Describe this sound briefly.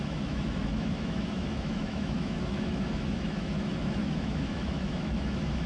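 GO Transit bilevel passenger train heard from inside the coach: the steady rumble of the car rolling along the track.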